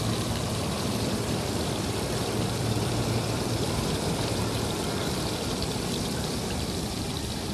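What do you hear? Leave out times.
Hot oil sizzling and bubbling steadily in a camping pot as food deep-fries on a portable butane gas stove, with a steady low hum underneath.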